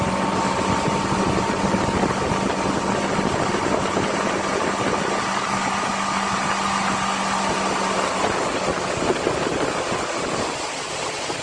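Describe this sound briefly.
Yamaha 60 outboard motor running at speed with water rushing and spraying behind the boat.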